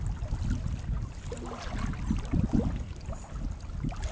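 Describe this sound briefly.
Wind rumbling on the microphone over shallow bay water, with light irregular splashing and lapping of the water.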